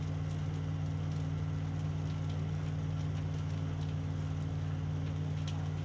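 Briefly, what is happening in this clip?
A hose stream spraying into a burning barn with a few sharp cracks, over a steady low engine drone.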